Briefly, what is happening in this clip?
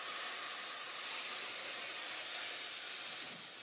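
Steam hissing steadily from the open cylinder drain cocks of a Stuart 5A steam engine and a Southworth steam pump as their cylinders preheat.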